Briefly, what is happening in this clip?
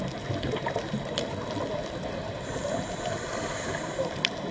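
Scuba diving heard underwater.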